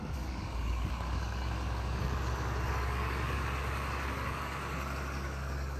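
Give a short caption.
Heavy diesel truck engine running with a steady low drone as the loaded log truck tows a trailer carrying a tractor.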